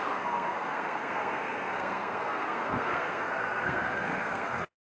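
Steady outdoor noise of distant vehicles, with a faint whine that slowly falls and then rises in pitch. The sound cuts off suddenly near the end.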